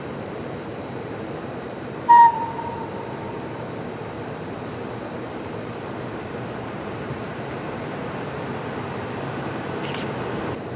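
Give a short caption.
N-scale model E646 electric locomotive running along the track with a steady running noise.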